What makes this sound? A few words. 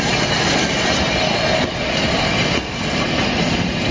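tram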